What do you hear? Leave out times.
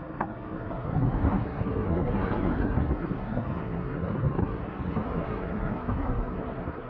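Whitewater rapids rushing around a kayak, heard close on the boat's camera as a steady rush of water.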